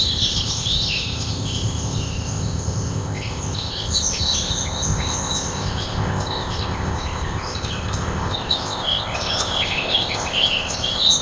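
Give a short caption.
Many small birds chirping and twittering over a steady low background rumble.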